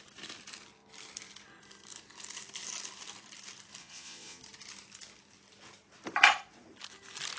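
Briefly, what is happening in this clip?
Clear plastic zip-seal bags crinkling and rustling as they are handled, in irregular bursts.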